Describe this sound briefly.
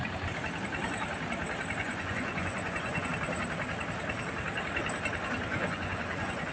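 Single-cylinder diesel engine running steadily, driving a corn sheller as whole cobs are fed into its drum, with the dense clatter of kernels being stripped and thrown out.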